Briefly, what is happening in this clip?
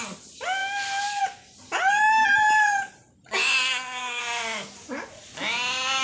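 Two hungry cats, a ginger tabby and a white cat, meowing over and over for food.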